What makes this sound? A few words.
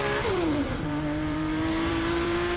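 car engine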